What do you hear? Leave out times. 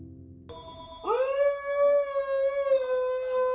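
A husky howling.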